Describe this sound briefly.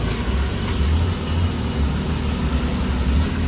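Suzuki Jimny's 1.5-litre four-cylinder petrol engine running while driving off-road, a low drone that pulses unevenly with the throttle. Its pitch rises briefly.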